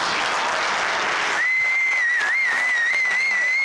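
Audience applauding, joined about one and a half seconds in by one long, high whistle from the crowd that wavers slightly in pitch.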